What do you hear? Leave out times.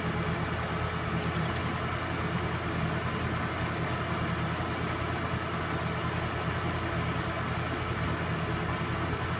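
Film projector running with a steady, unchanging low drone, the only sound under a silent home movie.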